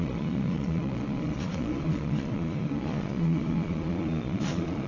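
A steady low mechanical hum with a few fixed low pitches, over a constant background rumble.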